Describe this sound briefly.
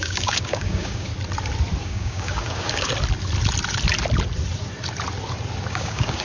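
Hands squelching and kneading a wet slurry of crumbled sand and cement in a tub of water, with irregular squishes and splashes.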